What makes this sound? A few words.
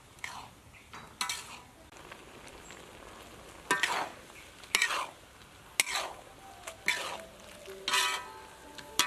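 wok stir-frying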